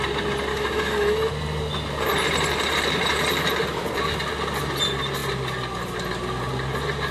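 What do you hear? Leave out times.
Small crawler bulldozer working: its diesel engine runs steadily, the note rising and falling several times with the load, over a constant clatter and rattle from the steel tracks and blade.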